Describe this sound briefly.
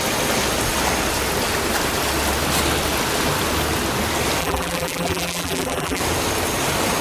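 Steady rush of a fast-flowing river, with wind gusting on the microphone in low rumbles now and then.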